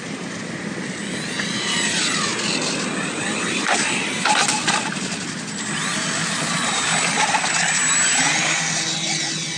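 E-flite UMX Carbon Cub's small electric motor and propeller whining, the pitch rising and falling with the throttle. About halfway through comes a sharp clack and a short clatter as the plane touches down on pavement. After that the motor whines again briefly as the plane rolls along the ground.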